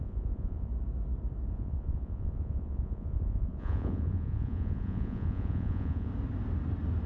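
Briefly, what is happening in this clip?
Ship's mooring winch running to pay out a mooring line, a steady low rumble.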